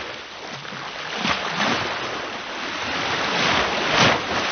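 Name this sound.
water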